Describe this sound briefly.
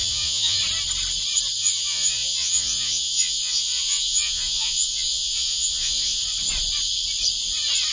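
Gouldian finches giving many short, soft chirping calls over a steady high hiss of insects. A few low thumps come through.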